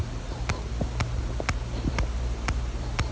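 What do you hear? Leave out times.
On-X mechanical aortic heart valve ticking.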